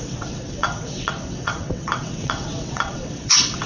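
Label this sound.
budgie pecking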